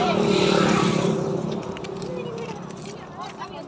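A motor vehicle passing by close on the road: its engine and tyre noise swells over the first second or so, then fades away.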